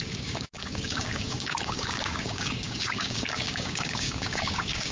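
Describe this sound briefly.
Sound of a flooded rice paddy during transplanting.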